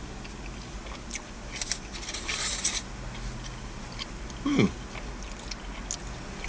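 A person chewing a mouthful of chicken burrito, with small wet clicks from the mouth. A little past halfway there is a short hum that falls in pitch, the loudest sound.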